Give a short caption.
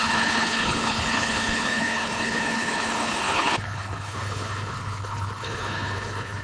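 Neatsvor X520 robot vacuum cleaner running: its suction fan starts suddenly and runs steady with a high whine.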